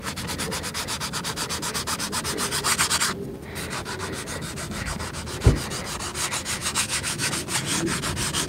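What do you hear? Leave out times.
Fingers rubbing over a spray-painted canvas and its stencil, wiping off orange overspray.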